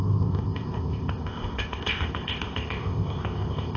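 Small sharp clicks and ticks as hot sauce is shaken drop by drop from an upturned bottle into a small cup, with a quick run of them about two seconds in. A steady low room hum runs underneath.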